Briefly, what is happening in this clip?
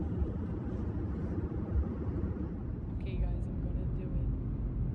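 Jet airliner cabin noise in flight, a loud, steady low rumble of engines and airflow, with indistinct voices mixed in.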